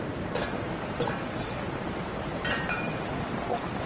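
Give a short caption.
Stainless steel pot lid lifted off a boiling pot with a few sharp metal clinks and knocks, over a steady rain-like hiss.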